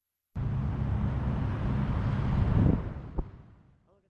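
Road rumble of wheels rolling on asphalt with a steady low hum. It starts suddenly about half a second in, builds, then fades out after about three seconds, with a single sharp click near the end.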